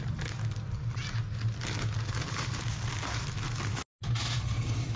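Plastic zip-top bag of fish-fry batter mix crinkling and rustling as it is handled, in irregular crackly bursts over a steady low hum. The sound breaks off for a moment about four seconds in.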